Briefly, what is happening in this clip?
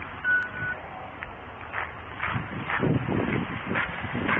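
Footsteps on roadside gravel and clothing rustling against a body-worn camera.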